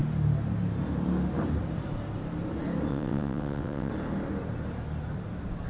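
Motor vehicle engine running with a steady low hum, amid street traffic noise.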